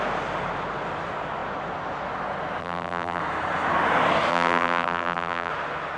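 Road traffic noise on the highway: a steady hiss of passing vehicles, one of which swells past loudest about four seconds in and then fades.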